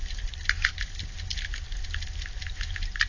Meramec River, Ballwin, Missouri, USA - Meramec River Hydrophone
Hydrophone recording of Meramec River while floating in river
Saint Louis County, Missouri, United States, 22 August 2021